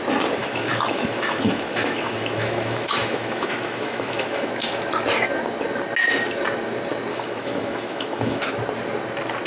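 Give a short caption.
Close-miked mukbang eating sounds: a man chewing and biting battered deep-fried eggs (kwek-kwek and tokneneng), with a scatter of small sharp clicks and taps from the mouth, skewer and wooden board.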